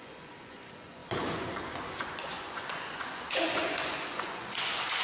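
Table tennis rally sounds: the celluloid ball clicking off bats and table over a steady noise of the crowd in the hall. A loud shout comes about three seconds in.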